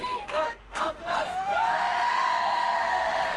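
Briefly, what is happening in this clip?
A crowd chanting "Off the bus!" in a steady rhythm.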